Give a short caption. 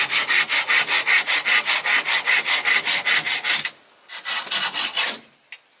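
Wood being sawn, in several long bouts of rapid rasping strokes with short pauses between them.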